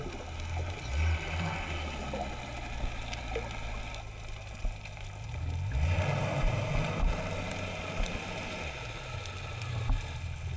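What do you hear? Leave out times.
Muffled underwater sound picked up by a camera in a waterproof housing: a steady low rumble with scattered sharp clicks and a few brief swells of water noise as the snorkelers move.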